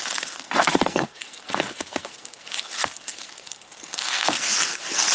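Rustling of dry leaf litter and scraping of loose rocks as a hand handles and moves stones, in irregular bursts with a few sharp stone knocks.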